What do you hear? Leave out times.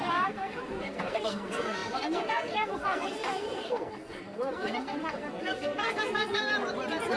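Several people talking at once: overlapping conversation and chatter among a small group.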